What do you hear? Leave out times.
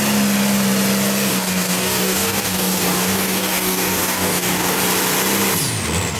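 Turbocharged diesel engine of a New Holland Limited Pro Stock pulling tractor at full power hauling the weight sled.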